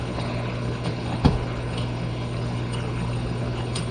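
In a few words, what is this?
clock bell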